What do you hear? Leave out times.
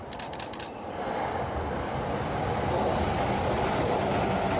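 JR East electric commuter train at the platform.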